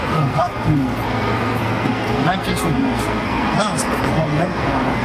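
A man talking outdoors, his voice partly buried under loud, steady background noise that lasts the whole time.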